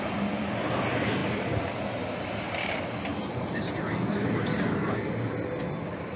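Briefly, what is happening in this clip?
Calgary Transit CTrain light-rail cars running by the platform: a steady rumble of wheels on rail with electric motor hum that swells and fades.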